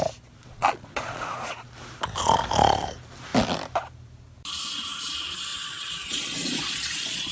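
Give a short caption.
Several short, breathy snuffles and snorts close to the microphone from a dog nuzzling a sleeping man's face.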